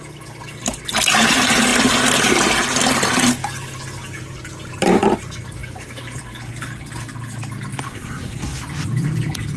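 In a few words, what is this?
water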